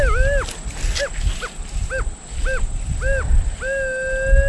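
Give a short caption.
Minelab Manticore metal detector sounding its target tone.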